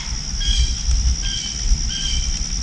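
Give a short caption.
Late-summer woodland ambience: a steady high insect drone.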